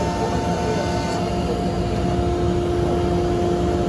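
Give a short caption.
CNC router spindle running under cutting load as it mills through a melamine-faced board: a steady whine over the rushing air of its dust extraction.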